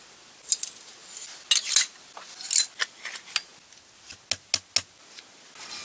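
Sharp metallic clicks and clinks of sword fittings and tools being handled. The loudest comes about one and a half seconds in, three quick clicks close together follow about four and a half seconds in, and a faint rustle comes near the end.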